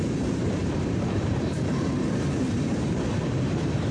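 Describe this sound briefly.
Freight train of covered hopper cars and tank cars rolling past close by: a steady rumble of steel wheels on rail.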